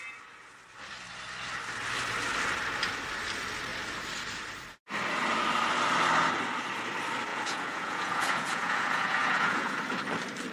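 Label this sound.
fire engine siren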